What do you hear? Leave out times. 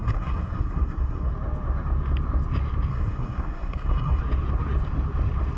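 Boat engine running with a steady low rumble and a faint steady whine over it.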